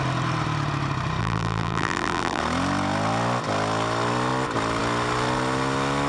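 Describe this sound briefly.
Yamaha YZ450F single-cylinder four-stroke motocross engine under way, its note climbing and dropping back again and again as the throttle opens and closes.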